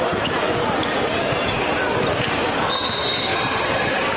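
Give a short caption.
Gymnasium crowd ambience: many voices talking at once in a large hall, with basketballs bouncing on the hardwood floor. A thin high steady tone comes and goes a few times.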